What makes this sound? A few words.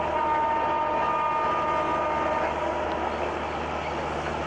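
train horn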